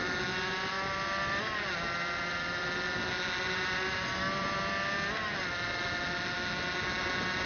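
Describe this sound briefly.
Suzuki RGV250's two-stroke V-twin engine at racing revs, recorded on the bike.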